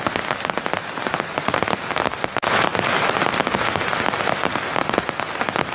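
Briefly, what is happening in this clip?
Heavy pouring rain: a steady, dense patter of countless drops.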